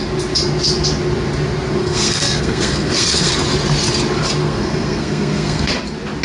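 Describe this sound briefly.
Electric oven humming steadily while a metal grill tray is handled and slid out.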